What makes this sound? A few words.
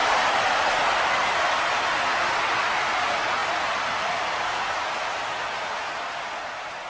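noise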